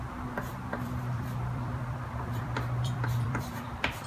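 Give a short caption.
Chalk writing on a blackboard: short taps and scratches as letters are chalked.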